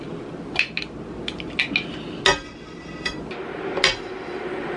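A metal butter knife clinking and tapping on a jar and a stainless steel skillet as scoops of solid coconut oil are knocked off into the pan: a string of sharp clicks, with a loud strike about halfway through that leaves the pan ringing briefly and another near the end.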